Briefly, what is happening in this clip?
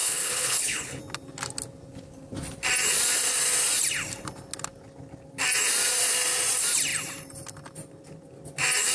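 Metabo sliding mitre saw with a 305 mm blade cross-cutting pieces of softwood.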